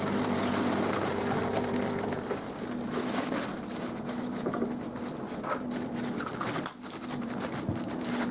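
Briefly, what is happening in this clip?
Storz & Bickel Volcano vaporizer's air pump running with a steady hum and airy hiss as it blows into a plastic oven roasting bag, which rustles as it fills.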